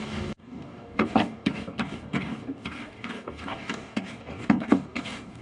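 A stiff hand brush scrubbing and scraping caked dirt and grit out of a van's metal door sill channel, in irregular scratchy strokes.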